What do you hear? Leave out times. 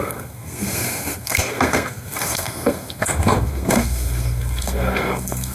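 Manual caulking gun clicking as its trigger is squeezed to lay a bead of sealant on a sheet-metal flashing lap: a handful of sharp, irregularly spaced clicks.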